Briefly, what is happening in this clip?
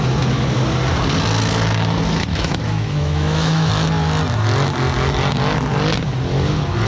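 Car engine revving hard at high rpm during a burnout, its pitch rising and falling as the throttle works, over the rushing noise of spinning tyres.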